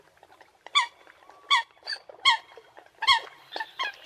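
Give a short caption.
Eurasian coots calling.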